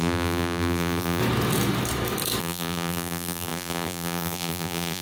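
Alexandrine parakeet chicks eating seed: faint, irregular small clicks and cracks of beaks husking seeds and pecking, coming more often from about one and a half seconds in.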